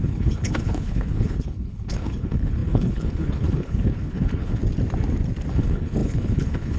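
Mountain bike descending a dirt forest singletrack at speed: a steady low rumble of tyres on the trail and wind on the microphone, with scattered clicks and rattles from the bike.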